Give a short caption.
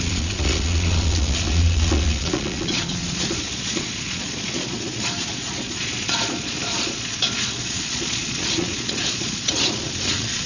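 Fried rice sizzling in a wok, stirred and scraped with a metal spatula, with frequent sharp clicks of the spatula against the pan over a steady hiss.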